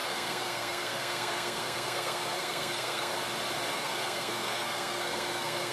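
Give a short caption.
Small electric bench sander shaping a tiny plastic curling-shoe slider held on a nail.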